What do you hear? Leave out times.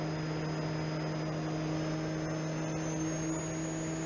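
Onboard audio of an AR900 FPV plane's BrotherHobby 3115 900 kV brushless motor and propeller running at steady cruise throttle, heard as a steady drone over a hiss of rushing air.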